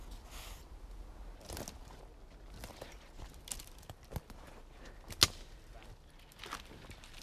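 Footsteps through dry undergrowth and brush, with scattered twig cracks, and a single sharp axe strike on a hazel sapling a little past halfway.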